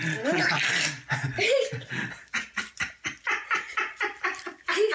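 A young boy laughing: excited vocalising at first, then a quick run of short "ha-ha" bursts, about four or five a second, through the second half.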